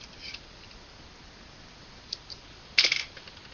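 Hands working a plastic bottle piece, balloon and scotch tape for a homemade slingshot: faint crackles and small clicks, then a short, loud rasp about two and a half seconds in.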